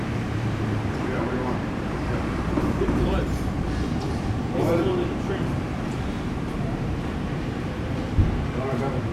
neoscenes: workers at the Argyll Cut
18 November 2009, 09:10